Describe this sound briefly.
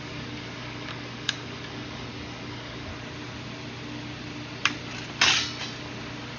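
Red-handled (left-cut) aviation snips cutting thin galvanized sheet steel.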